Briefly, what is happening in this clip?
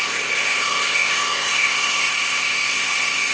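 Electric chainsaw on a Logosol Farmer's M8 chainsaw sawmill, running steadily under load as it rips a board lengthwise from a squared timber.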